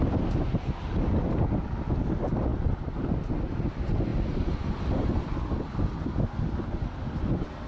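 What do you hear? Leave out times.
Wind buffeting the action camera's microphone: an uneven low rumble that keeps rising and falling.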